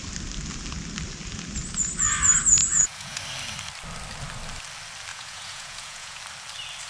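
Birds calling in woodland: a loud, harsh call with a fast, wavering high trill over it, lasting about a second, some two seconds in, then a faint steady hiss.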